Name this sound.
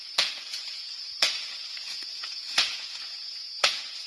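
machete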